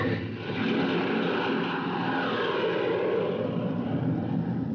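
Matador missile launching at the end of the countdown: a sudden blast, then a steady engine roar that slowly tapers off.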